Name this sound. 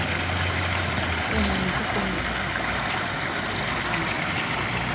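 traffic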